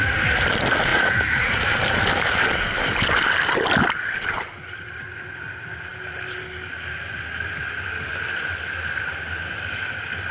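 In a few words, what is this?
water slide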